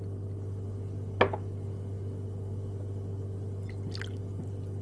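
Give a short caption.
Glass and utensils knocking against a glass mixing bowl.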